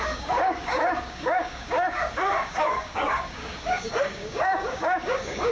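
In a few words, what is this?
dog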